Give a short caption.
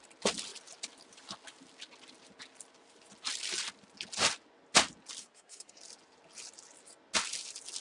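Clear plastic bag crinkling in irregular bursts as a football jersey packed inside it is folded by hand, with a few sharp knocks in between.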